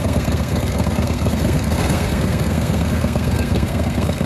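Vintage Harley-Davidson V-twin chopper engine idling, a loud, steady low rumble.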